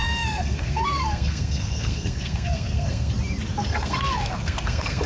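Black swans calling: three short, arched, bugle-like notes, at the start, about a second in and about four seconds in, with fainter notes between.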